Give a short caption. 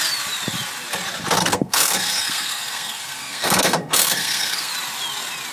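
Cordless impact wrench undoing a trailer's wheel nuts.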